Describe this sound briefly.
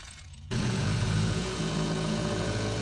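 Corded electric jigsaw cutting 1/4-inch fiberglass.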